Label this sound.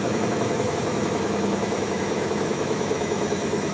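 washing machine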